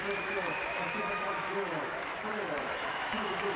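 Audience applauding and cheering for a winner being announced, with many excited voices overlapping in the hall.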